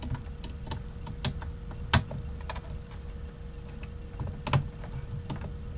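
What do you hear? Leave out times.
Small, irregular clicks and taps of wires and terminal hardware being handled at a boat's DC switch panel as the wiring is connected.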